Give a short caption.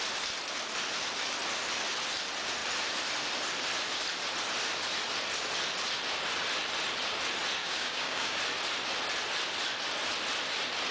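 Jacquard machine and rapier loom running at speed: a loud, dense, steady mechanical clatter.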